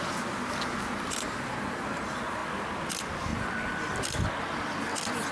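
Steady outdoor background noise with four short, sharp clicks spread over the few seconds and a dull thump a little past the middle.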